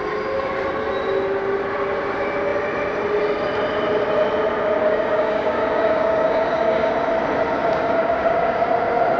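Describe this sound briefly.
Vagonmash S81 metro car's DK-117 traction motors whining as the train accelerates out of a station, heard from inside the car. Several tones climb steadily in pitch and the sound grows louder throughout.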